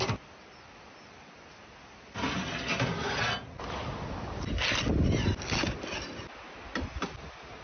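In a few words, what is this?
cookware handling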